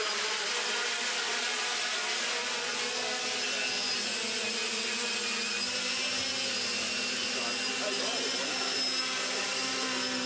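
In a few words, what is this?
quadcopter drone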